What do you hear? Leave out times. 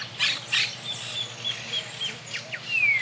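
Monk parakeets calling: rapid, harsh squawking chatter in long runs, the begging of a fledgling being fed regurgitated food by an adult.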